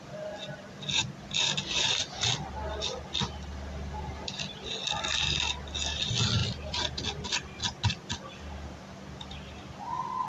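Hands rubbing and scraping on a board, with faint, irregular scratchy rustles and a sharp click about three seconds in.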